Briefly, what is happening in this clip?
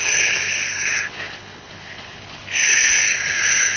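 Slow, heavy breathing.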